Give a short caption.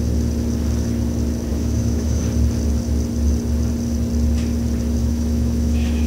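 Steady mains hum, low and even, with a thin high whine above it and a few faint clicks.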